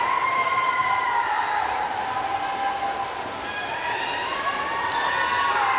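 Crowd at an indoor pool cheering on swimmers in a race: many overlapping long, high-pitched yells that rise and fall in pitch, echoing in the pool hall.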